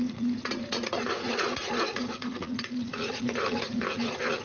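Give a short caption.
Garlic, ginger and red onion sizzling in hot oil in a metal pot, with a spatula stirring and scraping repeatedly against the pot.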